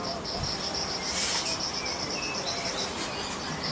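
Insect chirping in a rapid, even train of high-pitched pulses, about six a second. A brief hiss comes about one and a half seconds in.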